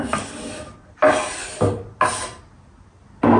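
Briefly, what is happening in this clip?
Kitchen knife chopping on a wooden cutting board.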